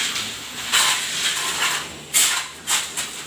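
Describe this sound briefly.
Shovel blades scraping through wet sand-and-cement mortar on a concrete floor, in a series of irregular scraping strokes.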